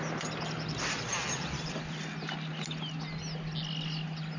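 Birds chirping in short calls over a steady low hum, with two sharp clicks, one soon after the start and one nearly three seconds in.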